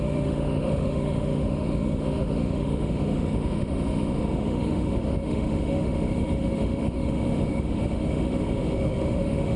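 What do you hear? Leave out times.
Cruiser motorcycle's engine running steadily at highway cruising speed, mixed with constant wind and road noise.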